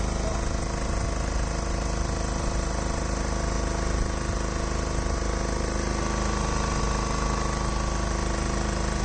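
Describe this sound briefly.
A small engine running steadily at an even idle, a constant drone with no change in speed.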